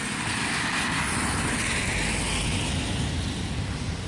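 A car driving past on a wet road: a tyre hiss that swells to a peak about two seconds in, then fades.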